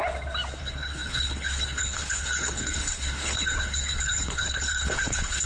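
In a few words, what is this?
dog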